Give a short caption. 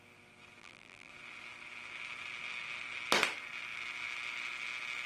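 Salt water boiling and fizzing around a CRT electron gun under mains voltage.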